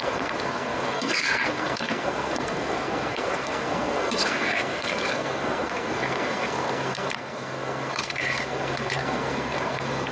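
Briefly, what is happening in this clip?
Steady rushing of a swollen, muddy river.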